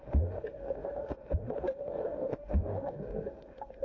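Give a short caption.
Water sloshing and gurgling around a camera moving through the sea, muffled as it dips underwater, with scattered small knocks and splashes.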